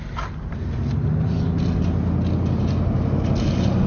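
A motor vehicle's engine running, a low steady hum that builds over the first second and then holds, its pitch creeping slightly upward.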